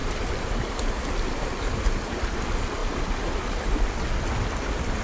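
Shallow stream running over rocks, a steady rush of water, with a low rumble of wind on the microphone.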